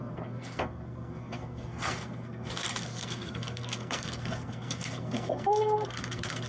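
Scattered clicks and short rustles of hands handling parchment paper and a hair straightener while pressing kief into rosin, over a steady low hum. A brief pitched sound comes about five and a half seconds in.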